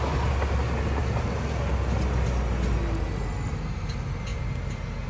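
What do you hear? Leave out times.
Shantui crawler bulldozer's diesel engine running steadily under load as the dozer pushes soil with its blade.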